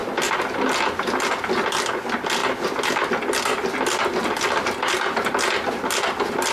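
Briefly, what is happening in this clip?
Ratchet wrench clicking in quick runs as it backs out the bolts holding the recoil starter on a Honda GCV160 mower engine.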